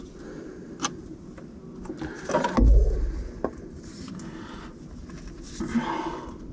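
PVC drain pipe and fittings being handled and pushed together, with light plastic clicks and rustling and one sharp, loud knock about two and a half seconds in.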